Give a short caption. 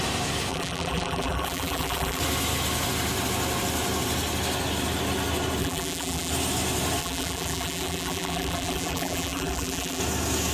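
Circular sawmill running steadily under engine power, its large head saw blade cutting through an ash log.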